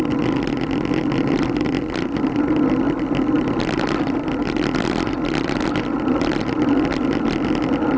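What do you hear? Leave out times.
Riding noise from a camera mounted on a moving bicycle: a steady rumble of wind and tyres on pavement.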